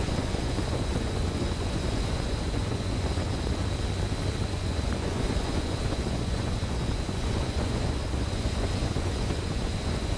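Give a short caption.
Small multirotor drone's electric motors and propellers running steadily while it hovers, heard from the camera on board: a loud, even low rush of prop wash with a steady high motor whine over it.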